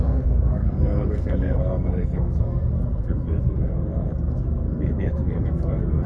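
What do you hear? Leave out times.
Rail-replacement bus engine and road noise heard from inside the passenger cabin.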